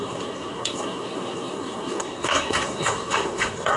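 Wooden pestle and spoon knocking against a clay mortar as long-bean salad is pounded and tossed: one knock about a second in, then a quick, uneven run of about seven sharp knocks near the end, the last the loudest. A faint steady hum runs underneath.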